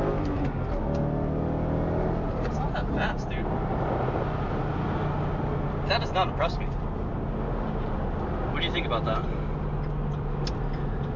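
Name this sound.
car engine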